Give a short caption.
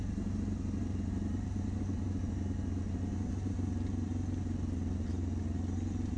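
Quad bike engine running steadily while riding a dirt trail.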